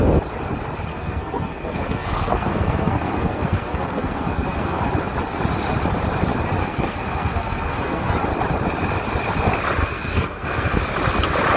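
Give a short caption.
Wind buffeting the microphone aboard a sailboat under way, over the wash of the sea.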